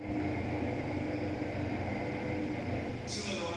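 TV broadcast of a cricket match playing through home-theatre surround speakers: steady stadium crowd noise with commentators' voices. The crowd noise brightens about three and a half seconds in.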